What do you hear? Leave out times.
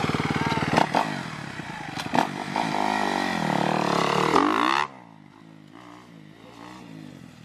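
Kawasaki KX250F single-cylinder four-stroke dirt bike engine revving hard close by, its pitch rising and falling as the rider accelerates away.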